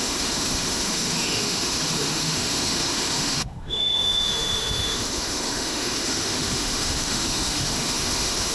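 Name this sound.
hiss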